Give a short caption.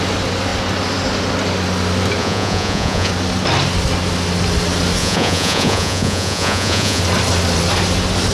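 Diesel engines of Doosan crawler excavators running steadily, with scattered sharp knocks and clatter of soil and rocks as the buckets dig and dump earth into a steel dump-truck bed.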